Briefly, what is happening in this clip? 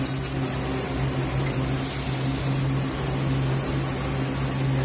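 AHT6000S slipform concrete paver running at work.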